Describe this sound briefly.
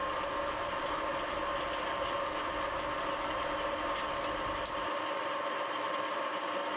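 Thiel Duplex 158 milling machine running with a steady hum and a held tone.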